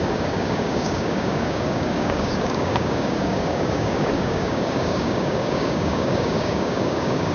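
Steady rushing of a mountain headwater stream, an even wash of water noise that holds level throughout.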